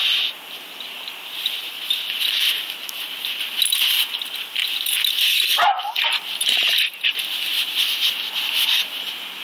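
A dog rolling and wriggling on its back in grass, its coat rustling and scuffing against the blades in irregular bursts. There are a couple of short dog sounds: one about five and a half seconds in and one near the end.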